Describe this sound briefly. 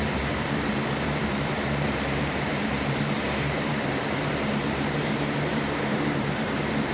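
Four turboprop engines of a C-130J Super Hercules running as it taxis, a loud steady propeller drone.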